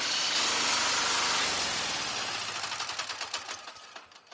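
Single-cylinder engine of a walk-behind tractor (motocultor) towing a trailer, running as it drives past and fading away. Its even firing pulses stand out as it fades.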